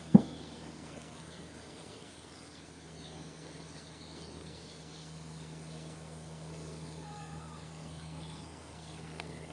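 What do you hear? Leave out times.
Lakeside outdoor ambience.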